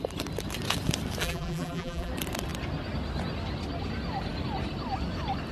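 Steady low rumble of wind and water, with scattered sharp clicks in the first half. From about four seconds in, a run of short falling chirps, about three a second.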